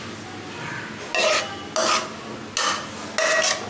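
Metal spoon scraping thick egg curry gravy out of a tilted kadai into a serving bowl: five sharp clinks of the spoon on the pan, each followed by a short wet scrape and slop of gravy.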